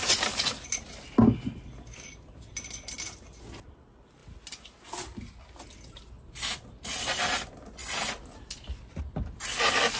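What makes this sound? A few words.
aerosol spray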